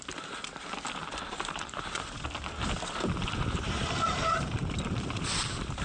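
Mountain bike rolling fast over a wooden boardwalk, the tyres clattering across the slats with the bike rattling, louder from about halfway in.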